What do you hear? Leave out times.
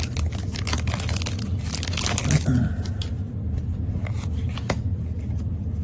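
Foil wrapper of a Pokémon trading card booster pack crinkling and tearing open, with sharp crackles.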